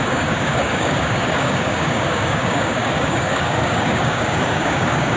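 River rapids rushing over rocks in a fast mountain stream: a steady, even whitewater noise.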